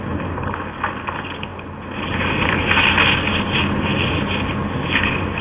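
Steady hum and hiss of a low-quality recording, with scratchy rustling noises about midway and again near the end.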